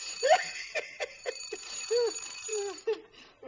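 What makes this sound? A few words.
telephone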